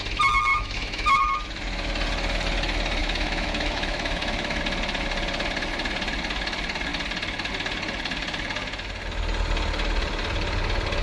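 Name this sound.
truck engine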